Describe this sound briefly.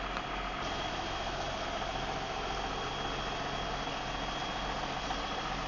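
John Deere 7505 tractor's diesel engine idling steadily.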